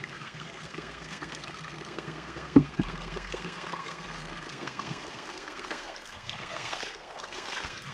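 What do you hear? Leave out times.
Water running and swirling in a homemade hydrocyclone concentrator.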